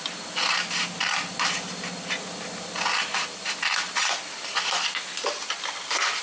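Small craft scissors snipping blue cardstock in a series of short, crisp cuts, notching the sheet along its score lines.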